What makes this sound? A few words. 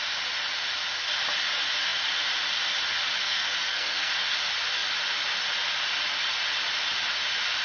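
spray nozzle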